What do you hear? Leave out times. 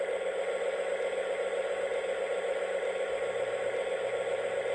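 Lionel Lion Chief Mystery Machine FT diesel locomotive's onboard sound system playing a steady diesel-engine idle rumble through its small speaker while the engine stands still.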